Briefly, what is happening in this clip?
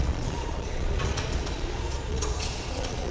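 Uneven bars in use as a gymnast mounts the high bar and swings up.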